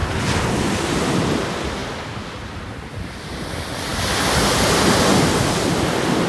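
Sea waves breaking and washing onto the shore, with a bigger wave surging to its loudest about halfway through. Wind buffets the microphone underneath.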